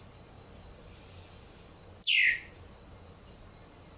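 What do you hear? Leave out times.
Recorded red-winged blackbird calls played back.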